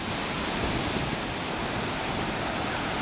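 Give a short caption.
Ocean surf breaking and washing up a sandy beach: a steady, loud rush of white water.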